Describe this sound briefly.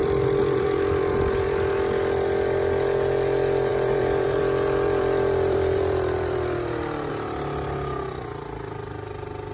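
Honda 2 hp air-cooled four-stroke outboard running steadily under throttle, pushing the boat into the wind.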